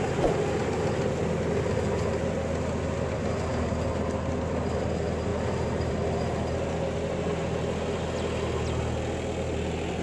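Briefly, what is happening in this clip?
John Deere 5305 tractor's three-cylinder diesel engine running steadily under load as it pulls a working rotavator.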